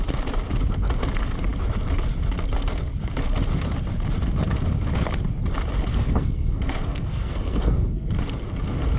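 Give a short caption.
Mountain bike (YT Industries Capra) running fast down a rough downhill trail: continuous wind on the microphone, tyre roar on dirt and steady rattling and knocking of the bike over roots and rocks.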